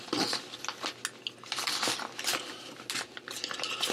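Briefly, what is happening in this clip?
Paper wrapping crinkling and rustling in the hands as a small package is unwrapped, with irregular crackles and a few tears.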